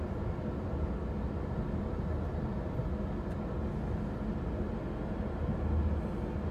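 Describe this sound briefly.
Steady running noise of a Shinkansen bullet train heard from inside the car at speed: a constant low rumble with a steady hum.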